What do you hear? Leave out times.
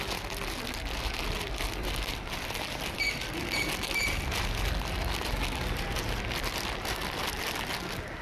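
Irregular dry crinkling and crackling, many small ticks close together.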